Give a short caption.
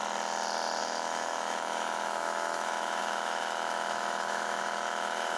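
Cordless battery-powered pressure washer's electric pump running steadily with an even whine. The spray hisses as the gun's bottle attachment sprays shampoo foam.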